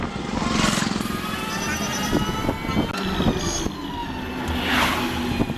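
Engine and road noise heard from inside a moving vehicle, a steady low running sound with light rattles. Passing traffic swishes by twice, about half a second in and again near the end.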